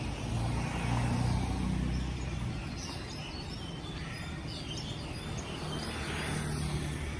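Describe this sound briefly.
A flock of birds chirping and twittering in the trees, with short high calls throughout. Cars pass underneath.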